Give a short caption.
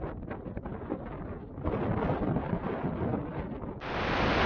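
Gusty wind buffeting the camera microphone, a rough rumbling noise that swells and falls in gusts.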